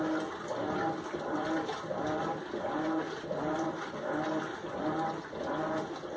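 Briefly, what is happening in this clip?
Whirlpool Xpert System Smart Load top-load washing machine agitating a load in water during the wash cycle: a steady, rhythmic back-and-forth hum from the drive, with water swishing on each stroke.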